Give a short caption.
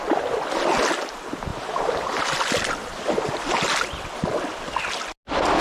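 Shallow creek water.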